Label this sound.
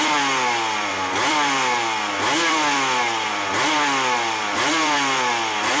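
motorcycle engine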